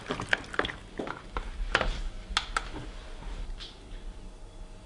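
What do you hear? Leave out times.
Plastic spoon stirring and scraping a thick mix of Greek yogurt and oats in a plastic tub.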